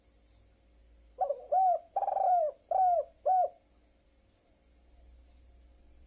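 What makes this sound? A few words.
dove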